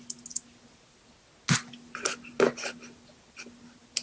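A few sharp clicks of a computer mouse: a louder one a little before halfway and another about a second later, with a fainter click between them, over a faint steady low hum.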